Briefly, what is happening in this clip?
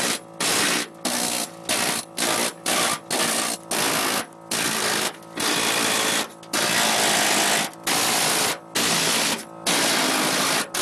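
A steady hum with several even tones.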